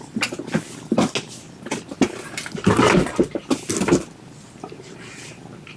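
A domestic cat purring close by, mixed with irregular soft scuffing and rustling, the loudest about two and a half seconds in.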